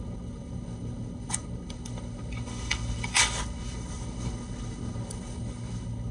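Handling noise of a hot glue gun and a knife on a wooden board: a few light clicks, then soft scraping as the knife is laid down, with one sharp click about three and a half seconds in. A faint steady hum sits underneath.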